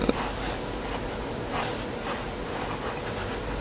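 Pencil drawing on a sheet of paper: faint scratching in a series of short curved strokes.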